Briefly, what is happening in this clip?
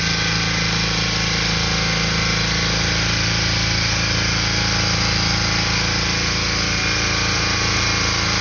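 Valpadana walk-behind tiller with its 8 hp, 359 cc Lombardini engine running steadily as it tills the soil.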